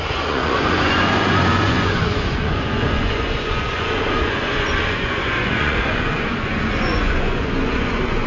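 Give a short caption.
Open-top double-decker bus driving through a village street, its engine running steadily with road noise, heard from the open top deck.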